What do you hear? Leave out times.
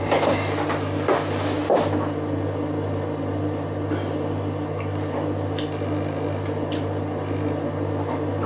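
A man tasting beer.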